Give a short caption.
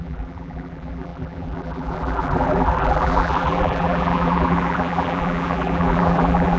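Rollback tow truck's engine and hydraulic winch running as a pickup is pulled onto the tilted bed.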